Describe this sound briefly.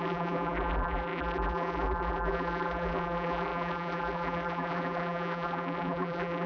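Airbus A320-200 jet airliner on final approach with landing gear down, its jet engines making a steady, loud rushing noise that holds at an even level.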